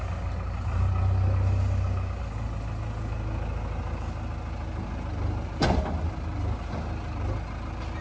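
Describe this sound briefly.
JCB 3DX backhoe loader's diesel engine working under load.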